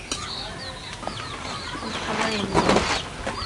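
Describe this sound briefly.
Small birds chirping over and over in short falling notes, while a steel serving spoon clinks against a steel pot a couple of times.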